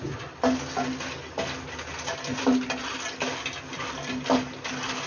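Wooden spatula stirring phool makhana (fox nuts) roasting in an aluminium kadhai: the puffed seeds rustle and scrape around the pan, and the spatula knocks against the pan's sides about five times, each knock with a brief metallic ring.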